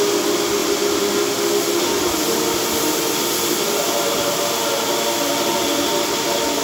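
Film soundtrack playing through a TV's speaker: held tones that shift in pitch about two seconds in, over a steady hiss.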